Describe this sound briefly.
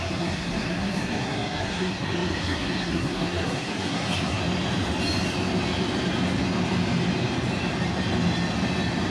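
Double-stack intermodal freight cars rolling past close by: a steady loud rumble of steel wheels on rail, with faint high wheel squeals drifting in and out.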